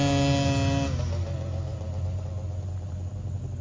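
Small youth dirt bike engine running at a steady high rev, then its note falls away about a second in and it runs on fainter and rougher as the bike pulls away.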